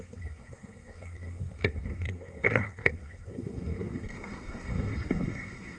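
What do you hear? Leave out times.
Underwater scuba breathing.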